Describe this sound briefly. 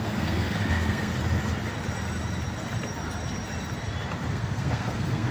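Outdoor street ambience: a steady low rumble with an even noisy haze over it.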